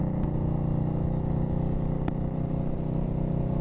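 2018 Indian Scout Bobber's V-twin engine with a Vance & Hines exhaust running steadily at highway cruising speed, a continuous loud drone.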